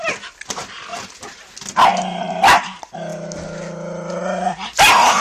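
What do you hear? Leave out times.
Jagdterrier barking and growling at a hare hidden in a crate, in rapid runs of sharp barks.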